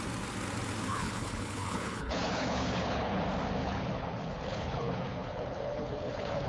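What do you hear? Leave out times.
Monster truck engine running hard over arena crowd noise.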